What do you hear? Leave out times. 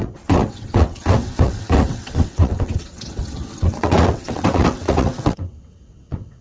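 Plastic and glass food containers being handled and filled on a stainless steel sink top.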